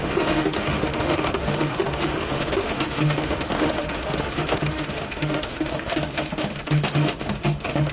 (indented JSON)
{
  "title": "une maison, Trégastel, France - Hail, rain on a velux window [Tregastel]",
  "date": "2019-04-22 15:27:00",
  "description": "Grêle tombant sur le velux de la salle de bain.\nHail falling on the velux window of the bathroom.\nApril 2019.",
  "latitude": "48.81",
  "longitude": "-3.50",
  "altitude": "49",
  "timezone": "Europe/Paris"
}